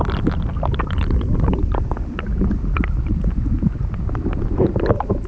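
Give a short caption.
Underwater sound from a camera dipped into the river: a loud, muffled rumble of moving water over the camera housing, full of gurgles and crackling clicks, starting suddenly as it goes under.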